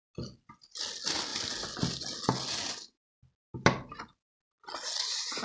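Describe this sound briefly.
Unpacking noise: plastic wrapping crinkles in two stretches, with several sharp knocks as the hard plastic base of a Panasonic KX-TGJ322 cordless phone is lifted out of its cardboard box and set down on the table.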